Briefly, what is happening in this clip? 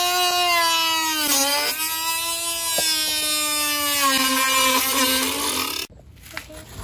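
Small corded handheld power tool cutting through a black plastic fender-flare piece.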